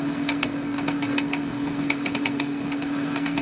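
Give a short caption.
A drill bit being fitted into the machine's drill chuck: a run of irregular light clicks and ticks as the chuck is handled and tightened, over a steady hum.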